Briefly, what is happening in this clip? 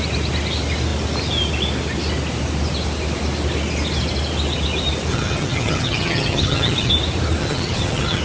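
Outdoor ambience of several birds singing and calling.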